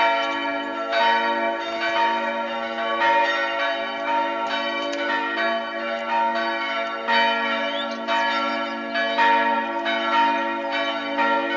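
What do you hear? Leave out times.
Several church bells in a tower ringing together, their strikes overlapping in a continuous, even peal.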